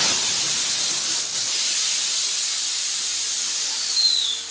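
A supersonic jet of compressed air from an 11-gallon, 100 psi accumulator blasting through a convergent-divergent rocket nozzle: a loud, steady rushing hiss that slowly eases as the tank empties. A short falling whistle comes near the end, as the flow dies away about four and a half seconds in.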